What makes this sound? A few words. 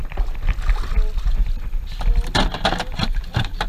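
boat knocking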